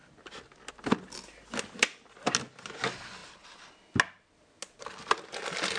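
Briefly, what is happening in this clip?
Stiff clear plastic packaging and plastic bags handled by hands: crinkling and crackling with many sharp clicks, as a fishfinder and its cables and parts are taken out of a clamshell pack.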